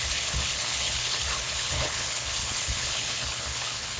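Sliced pears frying in hot vegetable oil in a skillet, a steady sizzle, while a spatula stirs and turns them, with a few soft scrapes against the pan.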